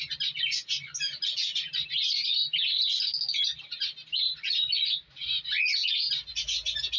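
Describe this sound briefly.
Budgerigars chattering.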